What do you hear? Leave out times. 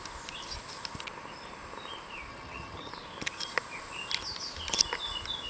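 Outdoor ambience: a steady high insect trill, with two spells of twittering bird calls and scattered sharp light clicks and taps.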